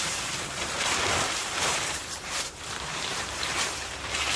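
Waterproof poncho fabric rustling and flapping as it is shaken out and spread on the ground as a ground cloth, with one loud swoosh about a second in and softer rustles after.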